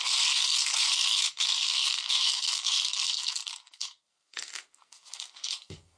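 Small hard candy hearts rattling as they are shaken and stirred in a small bowl for about four seconds, then a few scattered clicks as some are tipped out onto the cards on the table.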